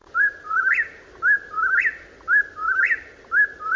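A whip-poor-will calling its name four times in a row, about one call a second, each three-note call ending on a rising, higher note.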